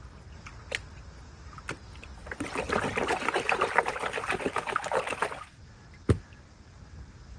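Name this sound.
gold pan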